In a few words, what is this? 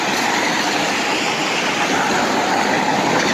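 traffic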